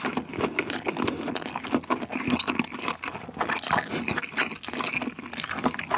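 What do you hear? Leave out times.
Close-miked chewing of kielbasa sausage and fried rice: a steady run of wet mouth sounds and small clicks.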